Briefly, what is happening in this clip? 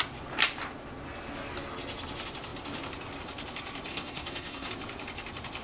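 Pencil lead rubbing quickly back and forth over paper laid across a power strip, shading over a mounting hole to make its outline appear.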